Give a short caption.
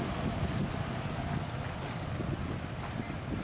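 Road traffic noise.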